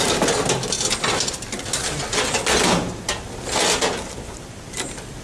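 Crinkling and rustling of aluminium dryer-vent hose and tape as the hose is fitted to a galvanized steel trash-can smoker. This is followed by a few louder, squeaky metal scrapes as the can's galvanized lid is handled.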